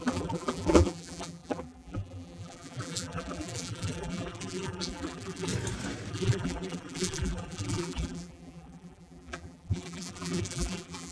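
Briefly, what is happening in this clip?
Tupperware Profi-Chef D 205 hand-cranked plastic meat grinder being turned while it minces raw beef.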